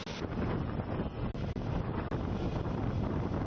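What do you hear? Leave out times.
Combine harvester running steadily, with wind on the microphone.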